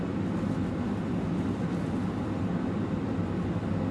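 Steady low cabin rumble inside a British Airways Boeing 747-400 on the ground before takeoff, its engines running at low power.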